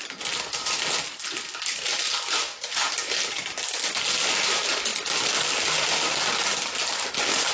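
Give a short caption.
Small plastic Lego pieces clicking and clattering as they are handled and sorted, a dense run of rapid little clicks with a couple of short pauses.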